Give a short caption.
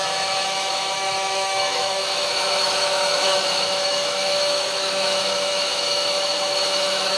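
Homemade CNC router running: the spindle motor spins steadily while the bit cuts an outline into fibreboard, over the whine of the stepper motors.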